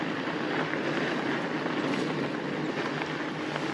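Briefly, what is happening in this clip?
Continuous rushing noise of a fat bike riding a packed-snow trail: wind over the handlebar camera's microphone mixed with the wide tyres rolling on snow, steady throughout.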